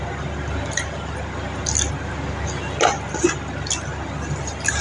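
Close-up eating sounds: a metal spoon scraping and clicking in yellow rice in its paper-and-banana-leaf wrapping, with soft chewing. A few short clicks about once a second, the sharpest about three seconds in.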